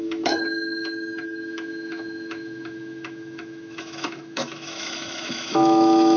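Sessions mantle clock ticking steadily. About half a second in, its half-hour bell rings once with a bright, high ping. From about five and a half seconds in, its coiled gong starts striking the hour, two strokes a little over a second apart, set off as the minute hand is pushed forward by hand.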